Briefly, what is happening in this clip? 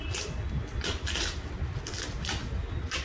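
Scissors snipping through a woven polypropylene sack, a series of about eight sharp snips at irregular intervals, with the stiff plastic rustling.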